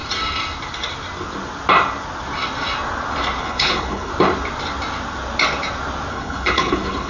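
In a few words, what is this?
metal clinks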